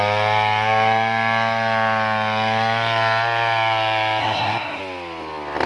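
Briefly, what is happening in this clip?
Stihl 070 two-stroke chainsaw sawing a log lengthwise into planks, held at high revs under load through long cuts.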